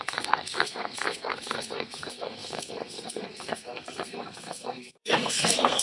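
Dry masala being ground by hand with stone: quick, evenly repeated grinding strokes. About five seconds in they break off, and a louder, noisier sound follows.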